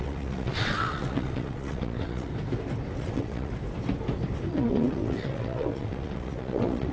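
Steady low rumble of a moving train carriage. It is joined by a brief breathy sweep about half a second in and by a few short pitched sounds in the second half.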